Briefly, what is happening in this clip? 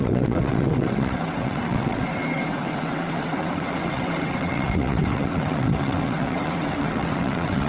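Truck engine running steadily at the crane truck, driving the hydraulics of a Palfinger knuckle-boom crane holding a suspended load.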